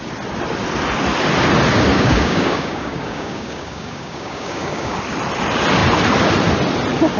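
Surf washing up a beach, swelling twice, with wind buffeting the microphone.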